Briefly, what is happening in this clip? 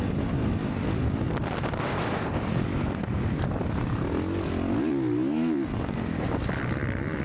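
Dirt bike engine being ridden hard, its revs rising and falling again and again as the throttle is worked.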